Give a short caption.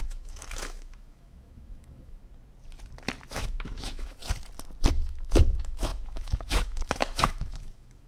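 Slime being stretched, folded and poked by hand, giving runs of sticky pops, clicks and crackles, broken by short pauses between handlings.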